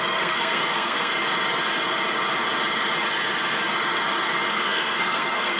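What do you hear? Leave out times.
A few scattered clicks and knocks of tools and fittings being handled.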